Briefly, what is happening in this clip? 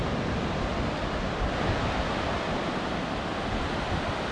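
Ocean surf: small waves breaking and washing up a sandy beach in a steady rush of foam.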